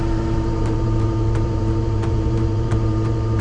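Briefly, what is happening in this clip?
Face mill on a Heller CP 6000 CNC machining centre cutting a solid ductile iron billet.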